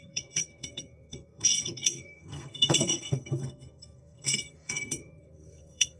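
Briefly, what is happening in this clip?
Steel bolt clinking against a drilled steel block while it is fitted through the holes: a series of short, irregular metallic clinks, some leaving a brief ringing tone.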